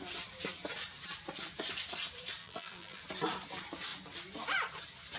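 Newborn puppies nursing: a steady run of small suckling clicks, about three a second, with two brief high squeaks or whimpers from the puppies, one about halfway through and another a second later.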